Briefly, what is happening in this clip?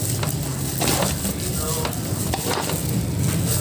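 A plastic spatula stirring and scraping seasoned cooked rice in a large metal bowl: a steady rustling mash with several sharp knocks of the spatula against the bowl. The spices are being worked through the rice before frying.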